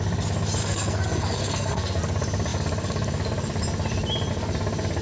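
Small engine mounted in a racing boat hull, running steadily with an even, rapid pulse.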